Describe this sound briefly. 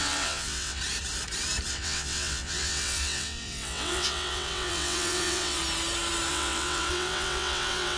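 Electric motors and gearboxes of a Huina 1593 remote-control excavator whining in short spells as the boom, arm and bucket move.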